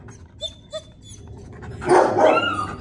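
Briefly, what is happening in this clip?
Dogs barking in short bursts.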